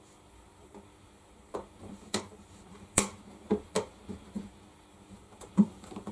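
Irregular sharp clicks and taps as the thin metal retaining wire of a washing machine's rubber door seal is stretched into place around the door opening and worked along the rim by hand. They start about one and a half seconds in, and the loudest comes about two and a half seconds in.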